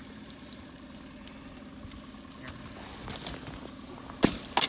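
Boat's outboard motor idling steadily. About four and a half seconds in there is a sharp knock, followed by a short clatter.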